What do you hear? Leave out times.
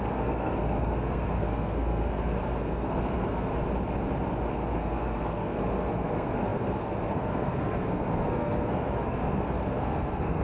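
Steady roar of airliner jet engines on an airport apron, with a deep rumble underneath.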